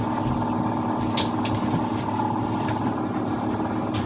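Steady mechanical hum at several fixed pitches, with a few faint ticks.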